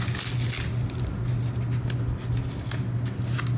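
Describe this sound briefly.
Plastic packaging bag being torn open by hand, the plastic crinkling.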